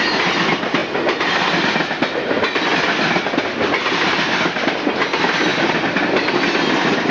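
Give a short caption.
Freight train of covered hoppers and gondolas rolling past close by: steady noise of steel wheels on rail, with a regular clickety-clack as the wheels cross rail joints.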